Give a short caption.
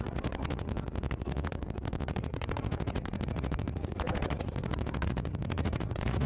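Houseboat's engine running, a loud steady low rumble heard from inside the boat.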